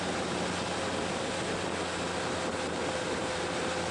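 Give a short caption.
A car's engine and tyre noise while driving.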